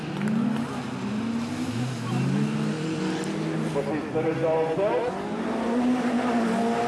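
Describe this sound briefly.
Bilcross race car engines revving hard, their pitch climbing and dropping again and again through gear changes, with tyres skidding on loose gravel.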